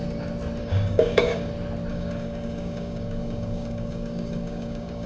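Light clinks of a plate being handled, twice, about a second in, over a steady low hum.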